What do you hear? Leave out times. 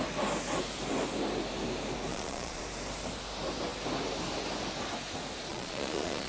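High-pressure car-wash lance spraying rinse water onto a scooter and the wet concrete floor: a steady hiss that swells and fades as the jet moves over different surfaces.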